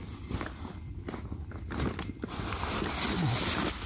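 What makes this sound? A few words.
plastic bag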